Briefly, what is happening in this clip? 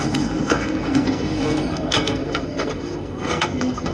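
Light clicks and knocks of power-supply cables and plastic drive power connectors being handled and plugged in inside a metal computer case, over a low steady background murmur.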